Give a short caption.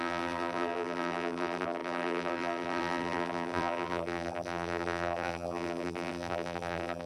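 Arena goal horn sounding one steady chord over a cheering crowd, signalling a home-team goal.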